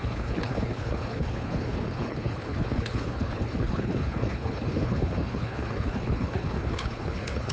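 A steady background noise with a few sharp clicks of cutlery tapping and scraping on a plate, three of them close together near the end.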